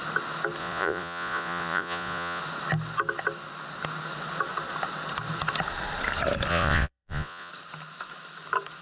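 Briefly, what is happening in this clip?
Heavy rain falling steadily, with water splashing and dripping around large clay water jars.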